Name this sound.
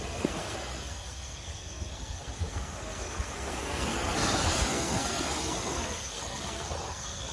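waves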